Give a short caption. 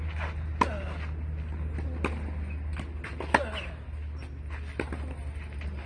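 Tennis ball struck by a racket and bouncing on a clay court in a rally.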